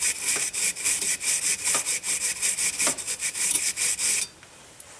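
Pipe cleaner brush scrubbed rapidly back and forth inside a freshly honed brake wheel cylinder bore, clearing out the honing debris, in quick scratchy strokes several times a second; the scrubbing stops about four seconds in.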